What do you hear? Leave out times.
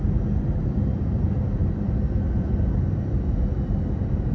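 Airbus A321 in flight heard from inside the passenger cabin: steady jet engine and airflow noise with a constant low hum and a faint high whine.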